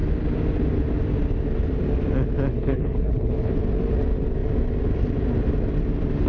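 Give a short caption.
BMW S1000R's inline-four engine running at road speed under a constant rush of wind noise. The engine note rises slightly, falls away as the bike slows, runs steady.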